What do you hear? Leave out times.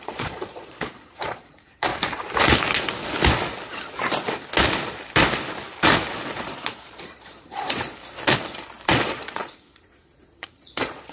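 Repeated chopping strokes of a blade cutting through vegetation while clearing ground for a field.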